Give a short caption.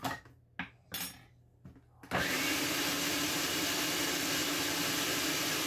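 Electric blender blending a thin guacamole sauce: a few knocks and clicks of handling.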